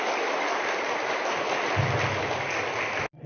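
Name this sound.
gavel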